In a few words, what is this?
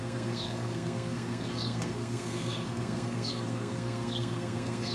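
bird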